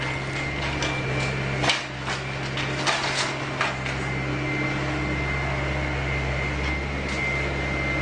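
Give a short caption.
KATO hydraulic excavator's diesel engine running steadily while its arm pulls down a wooden building, with repeated irregular cracks, clatters and crashes of splintering timber and falling debris.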